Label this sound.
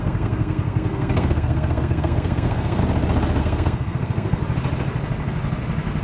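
go-kart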